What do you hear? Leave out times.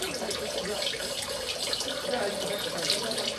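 Water pouring steadily from a dragon-head spout into a stone purification basin, splashing on the water below.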